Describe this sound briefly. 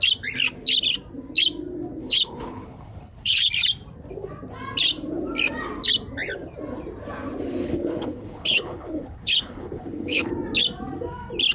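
Budgerigars chirping in short, sharp calls scattered through, with pigeons cooing low underneath.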